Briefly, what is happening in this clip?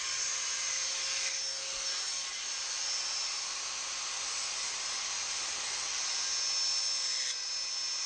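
Handheld electric power file (narrow belt sander) running steadily with a high whine while its belt grinds the edge of an aluminium badge blank. The grinding noise shifts and briefly dips a few times as the piece is pressed on and moved.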